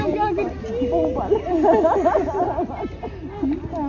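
Several women's voices talking over one another in a warm greeting, with a short hiss about two seconds in.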